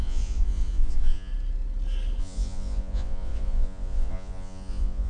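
Steady low rumble of a pickup truck driving slowly over a rough, potholed road, heard from inside the cab.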